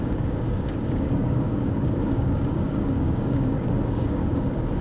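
Steady low rumble of a car driving along a paved road: engine and tyre noise at cruising speed.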